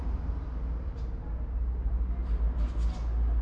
arched corridor, Koroška cesta, Maribor - two swallows